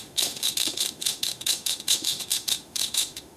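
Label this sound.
toy hand mixer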